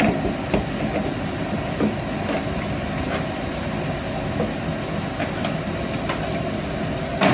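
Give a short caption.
A few sharp knocks and clatters, with lighter clicks between them, as a gas furnace's collector box is worked loose and pulled off. A steady machine hum runs underneath.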